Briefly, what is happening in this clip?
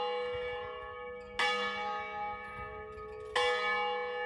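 A single church bell in the tower of San Donato, Barolo, swung full in the Ambrosian style and rung a distesa for noon.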